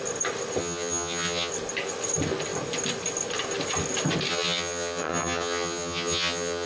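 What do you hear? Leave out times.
A cat scampering and pouncing on a hard floor.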